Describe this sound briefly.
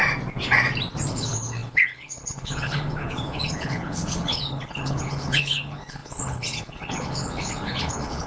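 Common starling calling.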